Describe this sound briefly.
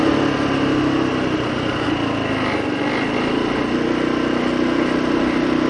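Honda SH150i scooter's single-cylinder four-stroke engine running at low speed, its pitch rising and falling with the throttle.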